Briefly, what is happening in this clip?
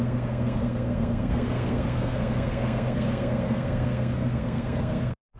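Fishing boat's motor running steadily at speed, with wind and water rushing past.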